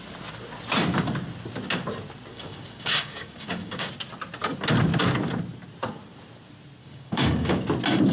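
Scattered sharp wooden knocks and clunks, then after a short lull a sudden cluster of louder thumps of feet landing on wooden steps and floorboards.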